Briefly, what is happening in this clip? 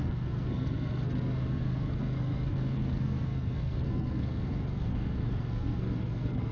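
1982 Honda GL500 Interstate's water-cooled V-twin engine running steadily under way, holding an even pitch at a constant road speed.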